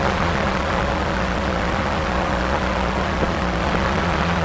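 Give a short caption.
Steady hiss with a low electrical hum, the background noise of an old archival film recording, with nothing else sounding.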